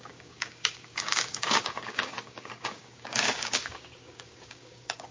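Plastic bag of chicken jerky dog treats crinkling and rustling as it is handled by hand. The rustling comes in short bursts, mostly about half a second in and again past the middle, with small clicks between.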